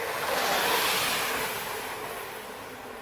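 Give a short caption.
BMX bike rolling fast on asphalt and passing close.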